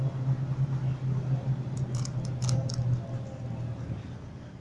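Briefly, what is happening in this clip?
Rabbit biting and chewing a celery stalk.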